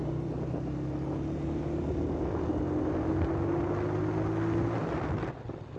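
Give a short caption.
Road-vehicle engine accelerating.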